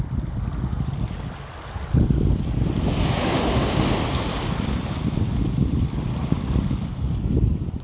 Sound effects > Other mechanisms, engines, machines
Surf with buoy bell
The sound FX is of a buoy off in the distance ringing randomly. There's a surf sound to accompany the FX.
waves, water, bell, beach, surf, shore, lapping, buoy